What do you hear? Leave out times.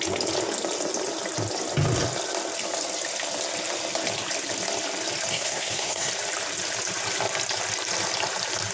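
Dishwashing at a kitchen sink: splashing and sloshing in a basin of soapy water.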